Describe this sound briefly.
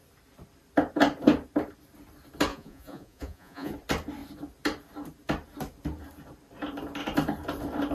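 Hand screwdriver turning out the screws of a metal landing-gear unit mounted in a balsa model-aircraft wing: runs of small clicks, ticks and light knocks, with two short silent breaks.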